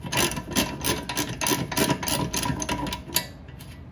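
Ratchet wrench clicking in quick strokes, about five clicks a second, as a threaded part is backed off after the ball joint has been split; the clicking stops about three and a half seconds in.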